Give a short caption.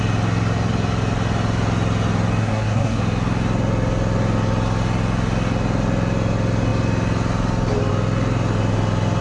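John Deere X300R lawn tractor engine running steadily under load as the tractor pushes snow with a front blade.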